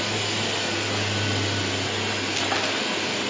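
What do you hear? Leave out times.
Upright vacuum cleaner running steadily.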